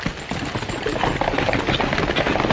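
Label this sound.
horse hooves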